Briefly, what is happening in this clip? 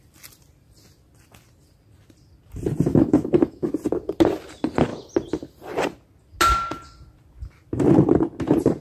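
Hockey stick blade clacking and scraping on a homemade shooting pad as pucks are stickhandled and shot, in repeated flurries of sharp clacks and knocks.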